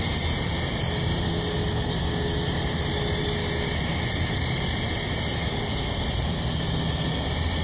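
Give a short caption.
Steady hiss of night-time background noise.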